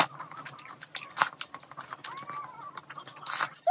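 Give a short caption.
Mouth sounds of someone eating tteokbokki with melted cheese: wet chewing and slurping with scattered sticky clicks.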